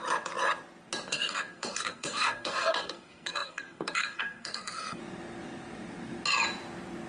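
A metal spoon stirring a liquid sauce in a small ceramic bowl, scraping and clinking against the bowl for about five seconds, then one more clink near the end.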